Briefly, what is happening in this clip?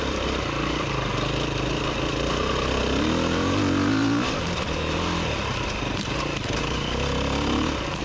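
Enduro motorcycle engine heard from on board the bike, its revs rising and falling again and again as the rider works the throttle through the gears on a dirt trail.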